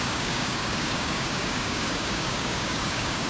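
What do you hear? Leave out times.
Waterfall of white water rushing steadily through a rocky gorge: a loud, even rush of water.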